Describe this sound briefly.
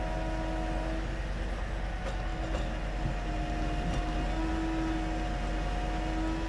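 Scania timber truck's engine running with its hydraulic pump whining steadily while the truck-mounted timber crane unloads pine logs; the whine wavers a little in pitch as the crane works.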